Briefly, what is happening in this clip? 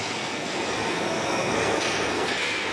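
Loud, steady din of forging-shop machinery running.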